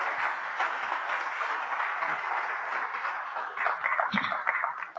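Audience applauding after a talk: steady clapping that thins into scattered claps and dies away near the end.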